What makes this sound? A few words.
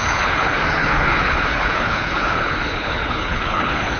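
quadcopter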